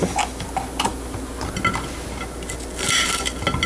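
A kitchen knife and a pepper being handled on a ceramic plate: soft scattered taps and scrapes, then one sharper knock against the plate about three seconds in that rings briefly.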